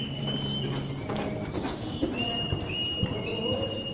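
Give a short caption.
A reining horse's hooves on arena dirt.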